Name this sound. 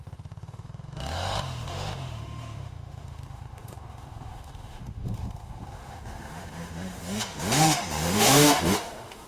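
dirt bike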